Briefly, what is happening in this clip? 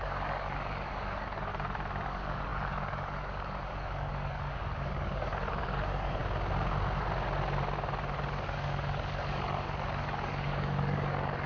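AH-64 Apache attack helicopter hovering and manoeuvring low, its main rotor and twin turboshaft engines running steadily with a deep drone under the rotor noise. The level swells and eases as it moves.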